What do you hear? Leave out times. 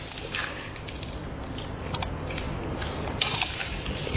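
Plastic wrapper on a peanut and sesame sweet bar crinkling and crackling in irregular bursts as it is unwrapped by hand.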